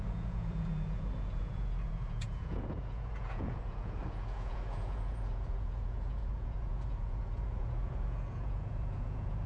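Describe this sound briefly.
Semi truck's diesel engine heard from inside the cab, pulling through the gears as it accelerates. The engine note climbs, drops at each upshift and climbs again, several times over.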